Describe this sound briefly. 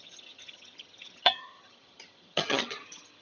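Liquid poured from an enamel ladle into large glass jars of stuffed peppers, trickling and splashing, with a few sharp knocks and clinks of the ladle against the jar and basin.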